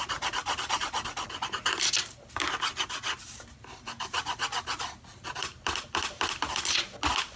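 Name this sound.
pencil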